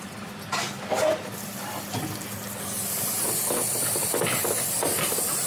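Hand-held spray gun hissing steadily as it jets cleaning fluid onto a metal engine cover plate, starting about two and a half seconds in. Sharp knocks of metal parts being handled on a steel workbench, the loudest about one and a half seconds in.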